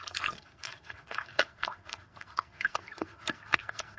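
Water running off the lip of a plastic gold pan and splashing into a tub of water, with many quick, irregular plops and drips, as the light material is rinsed off the top of the pan.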